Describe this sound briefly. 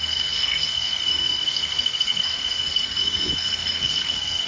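Night insects, crickets, chirping.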